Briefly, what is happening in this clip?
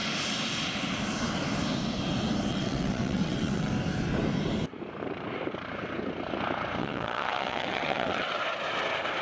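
JAS 39 Gripen's Volvo RM12 turbofan running loud and steady as the fighter taxis past, with a high turbine whine over the jet noise.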